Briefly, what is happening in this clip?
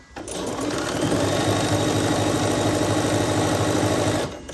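Computerised sewing machine stitching a seam through pieced quilt fabric.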